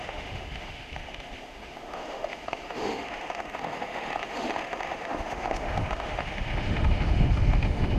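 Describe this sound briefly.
Mountain bike tyres rolling over a gravel and dirt trail, a steady crackling crunch.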